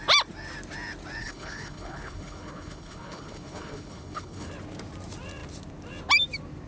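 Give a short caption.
Common gulls calling at close range.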